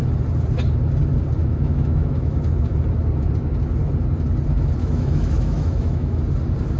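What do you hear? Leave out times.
Steady low rumble of a car's engine and tyre noise heard from inside the cabin while driving on the road.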